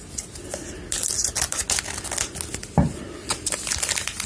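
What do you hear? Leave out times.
A trading-card pack's wrapper being torn open and crinkled by hand, in several spells of crackling and tearing.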